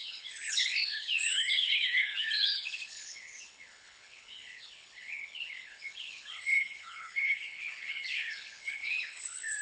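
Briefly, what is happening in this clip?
Small birds chirping and twittering: quick rising and falling calls in busy bouts, with short lulls between them.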